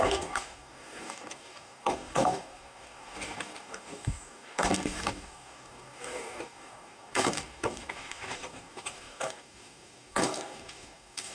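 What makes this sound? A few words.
wooden logs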